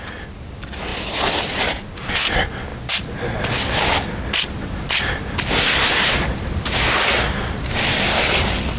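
Stone paving blocks handled on a sand bed: a few sharp clacks of stone knocking on stone in the first half, then longer stretches of gritty scraping as a block is shifted and set in the sand.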